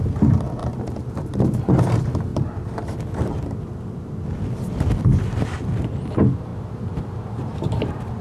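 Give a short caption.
PVC pipe laterals and fittings knocking and clicking irregularly as they are handled and pushed together into a bog-filter manifold.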